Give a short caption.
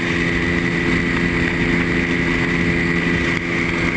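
Microlight trike's engine and pusher propeller running at a steady cruise note in flight, with wind rushing over the open cockpit.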